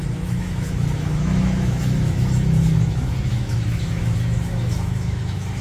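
A steady low motor-like rumble, a little stronger in the middle, with a few faint clicks.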